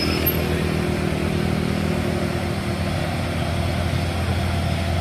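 Cargo truck's diesel engine pulling steadily up a steep hairpin climb. A low engine hum grows louder from about two-thirds of the way through.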